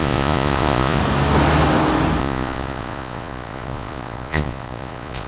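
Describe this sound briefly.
A car driving in close by, its engine and tyre noise loud.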